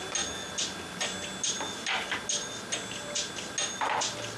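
Soft, regular ticking, a little over two ticks a second, over a faint steady high tone.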